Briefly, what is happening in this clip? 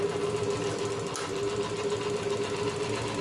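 Pfaff 1245 triple-feed (walking-foot) industrial sewing machine, driven by a 750 W servo motor, running steadily and stitching through fabric with a fast, even stitch rhythm over a steady motor hum.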